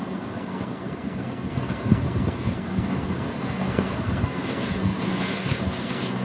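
Cloth rustling as a length of cotton fabric is handled and gathered up, loudest in the second half, over a steady low hum. There is one knock nearly two seconds in.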